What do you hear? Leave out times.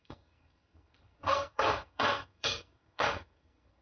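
Bare hands mixing flaked tuna in a stainless steel bowl: about a dozen short, irregular noises, bunched in two clusters.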